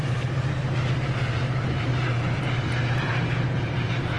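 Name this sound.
engine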